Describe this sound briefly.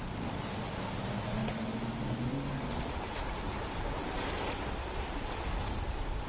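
Waves crashing and water rushing around outboard-powered center-console boats in rough inlet surf, with heavy wind noise on the microphone.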